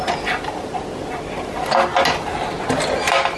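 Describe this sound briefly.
A run of irregular clicks, knocks and clatters as a desktop PC motherboard is worked loose and lifted out of its sheet-metal case, the board and its ports bumping against the chassis; a few of the knocks ring briefly.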